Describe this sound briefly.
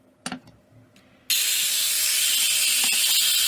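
Steel fork and spoon clicking as they are set down on a table.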